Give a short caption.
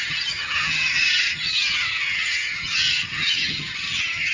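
A large flock of gulls calling together, many harsh calls overlapping in a continuous din.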